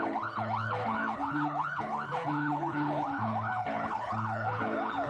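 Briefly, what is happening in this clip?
Fire truck sirens sounding together.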